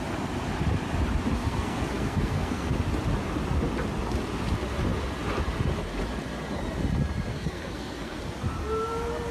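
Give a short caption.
Ocean surf breaking on a rocky shore, a steady rushing noise, with gusts of wind rumbling on the microphone.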